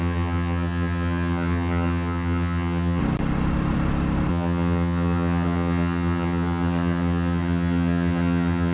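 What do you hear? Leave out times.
Royal Alloy GT150 scooter's single-cylinder engine running while riding, with a steady rush of road and wind noise.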